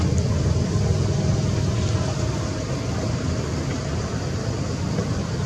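Steady low rumbling background noise with a light hiss over it, and no distinct event.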